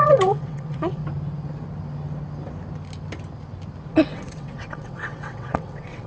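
A young boy's high, wavering wail made through a mouth stretched wide with his fingers; it slides up and then breaks off within the first half-second. After that, only a steady low hum with a few faint clicks and short squeaks.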